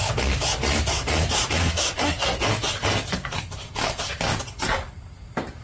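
Upholstery foam being hand-sawn with a long thin blade: quick back-and-forth rasping strokes, about four a second, stopping about five seconds in, followed by a single light tap.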